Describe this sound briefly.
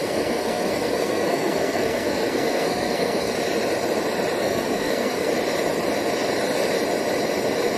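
Handheld gas blowtorch burning with a steady hiss, its flame playing on a small crucible of silver powder and borax flux to melt it.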